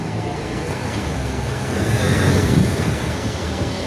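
Street traffic. A passing vehicle's engine and tyre noise swells to a peak a couple of seconds in, then fades.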